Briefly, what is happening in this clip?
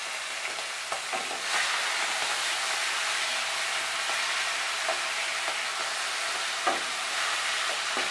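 Prawns frying in hot mustard oil.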